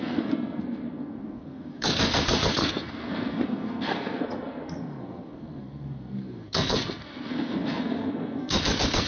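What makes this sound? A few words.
assault rifle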